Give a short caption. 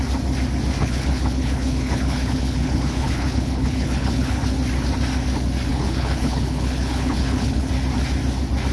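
A borewell drilling rig's engine running steadily, with water gushing out of the freshly drilled borehole and splashing hard onto the ground and into a muddy pool.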